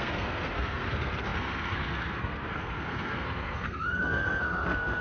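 Wind rushing over the microphone at the open sunroof of a moving car, mixed with road noise. About four seconds in a high held tone with a slightly wavering pitch joins it.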